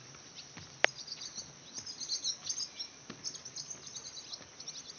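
A bird twittering in quick runs of high chirps over a steady high drone of insects, with one sharp click about a second in.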